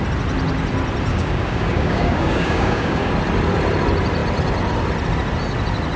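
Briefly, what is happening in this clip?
Steady outdoor background noise of a city waterfront: a low, even rumble of distant traffic, with no single sound standing out.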